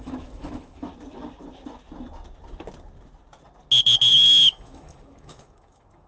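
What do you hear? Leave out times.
Racing pigeons cooing steadily, with light ticking as grain is poured into a metal feeding trough.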